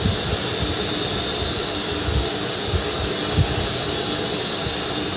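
Steady hiss of thick gravy frying in an aluminium kadai as it is stirred with a steel spoon, cooking down until the oil separates, with a few soft low thumps.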